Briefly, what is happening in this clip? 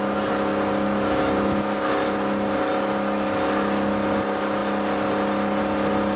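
Ski boat's engine running steadily at towing speed under load, pulling a barefoot water skier, over a steady rush of noise from the wake and the wind.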